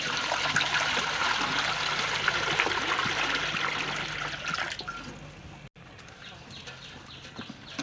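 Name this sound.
water pouring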